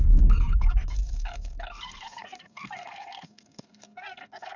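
Crumbs of shattered tempered glass clinking and scraping as gloved hands brush them out of an LED floodlight's frame, heaviest in the first two seconds with low handling thumps of the housing, then sparser small clicks.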